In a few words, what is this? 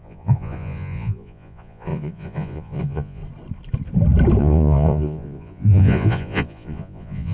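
diver bubbles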